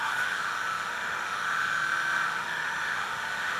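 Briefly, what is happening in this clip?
Snowmobile engine running steadily while riding along a trail, its pitch wavering slightly up and down with the throttle.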